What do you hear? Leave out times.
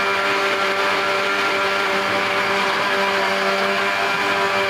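Countertop electric blender running as it blends peaches, banana, milk and crushed ice into a smoothie.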